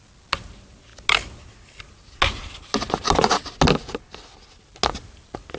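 Handling noise on a phone camera's microphone: an irregular string of sharp clicks and knocks with short scrapes between them, busiest between about one and four seconds in.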